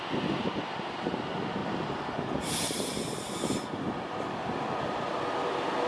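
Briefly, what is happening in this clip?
Avanti West Coast Class 390 Pendolino electric train running into the platform and slowing past close by, its wheels and running gear rumbling.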